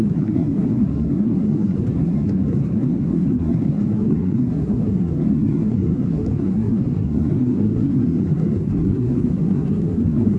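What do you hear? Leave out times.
Steady low drone inside the cabin of a Boeing 737-900 in flight: the engines and rushing air, even and unchanging throughout.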